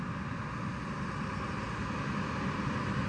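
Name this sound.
jet engine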